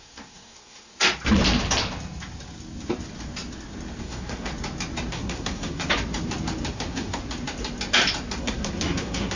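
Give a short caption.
EN57 electric multiple unit pulling away from a stop, heard from the driver's cab.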